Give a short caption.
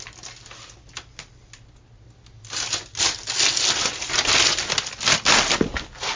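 Plastic bag and packing paper crinkling and rustling as wicket-keeping gloves are handled and pulled from a cardboard shipping box.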